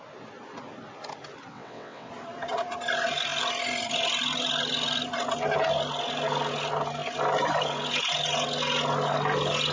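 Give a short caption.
Scroll saw fitted with a #12 blade cutting an interior cut in a 1.5-inch-thick old pine blank: a steady motor hum under the rasp of the reciprocating blade in the wood.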